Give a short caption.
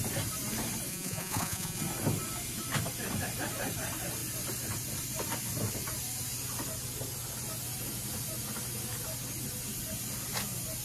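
Steady hiss and low hum of background noise.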